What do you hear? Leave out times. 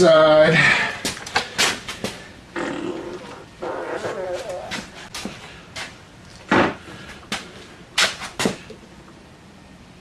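Clanks, knocks and rattles of wrenches and metal parts as a Honda Shadow's front wheel and axle are taken off the forks.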